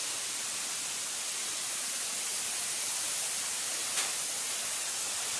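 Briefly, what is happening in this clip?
Waterfall rushing: a steady, even hiss of falling water that is strongest in the high end, with a few faint clicks.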